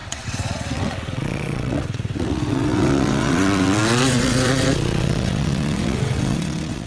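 Dirt bike engines running and revving, the pitch rising and falling repeatedly as the throttle is worked. It grows louder about two and a half seconds in and cuts off abruptly near the end.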